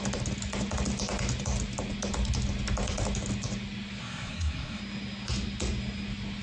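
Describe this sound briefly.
Typing on an Apple Magic Keyboard 2's low-profile scissor-switch keys: a quiet, continuous run of quick, irregular key clicks.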